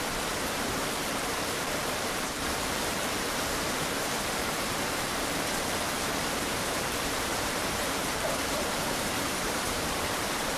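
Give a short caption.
Steady rain falling, an even hiss with a few slightly louder moments.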